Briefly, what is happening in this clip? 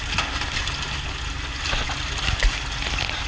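Lake water splashing and rushing against the plastic hull of a pedal boat under tow, with scattered sharp slaps of water on the hull.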